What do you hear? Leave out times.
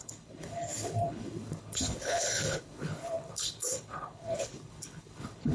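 Close mouth sounds of a person eating by hand: chewing and lip smacking, heard as a string of short smacks and clicks.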